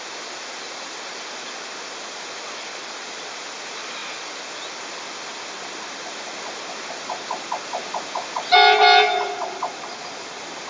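Horn of an NR-class diesel-electric freight locomotive, a loud multi-note chord sounded in two quick blasts about eight and a half seconds in, preceded and followed by a quick run of short faint pulses, about four a second.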